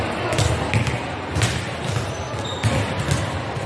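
Volleyballs being hit and bouncing on a gym's hardwood floor during warm-up: sharp, irregular smacks about half a dozen times, over a steady murmur of voices.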